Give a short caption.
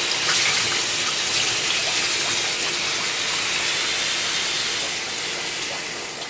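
Tap water running hard from a flexible hose into a stainless bowl of water, churning around a fish head being rinsed.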